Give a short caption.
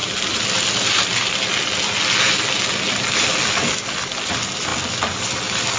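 Chow mein noodles and bean sprouts sizzling in a hot wok, stirred and turned with a spatula that scrapes and clicks against the pan now and then. The noodles are frying hard enough to catch and caramelise.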